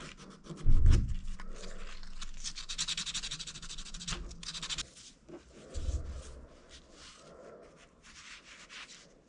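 A small turned wooden piece rubbed back and forth by hand on a sheet of sandpaper: a fast run of scratchy strokes, with a low thump about half a second in. From about halfway it gives way to softer, sparser rubbing as the piece is worked with a cloth and paste finish.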